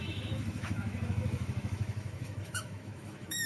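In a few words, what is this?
vehicle engine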